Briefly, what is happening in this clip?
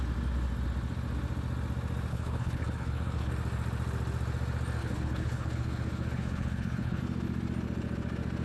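Ariens Edge 42-inch zero-turn mower's engine running steadily.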